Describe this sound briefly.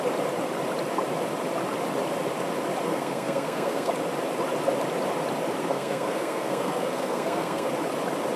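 Water pouring over a small stepped weir into a churning pool: a steady, even rushing and splashing.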